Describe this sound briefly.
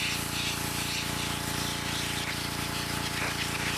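A stiff brush scrubbing a greasy transmission case in repeated strokes.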